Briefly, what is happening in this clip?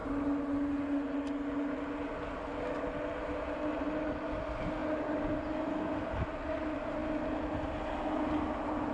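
Wind rushing over a chest-mounted camera's microphone with tyre noise while an electric bike rides along a road, under a steady hum.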